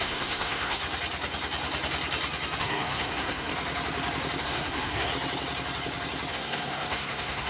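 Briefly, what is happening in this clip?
Stationary diesel engine powering a bandsaw sawmill, running steadily with a fast, even beat and a constant hiss over it.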